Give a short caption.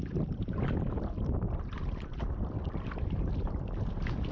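Wind buffeting the microphone of a bow-mounted camera, over water sloshing against the hull of a sea kayak being paddled.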